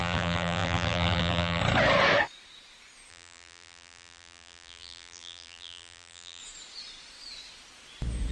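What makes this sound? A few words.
toy tractor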